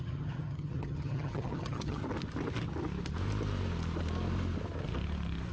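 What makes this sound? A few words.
motorcycle engine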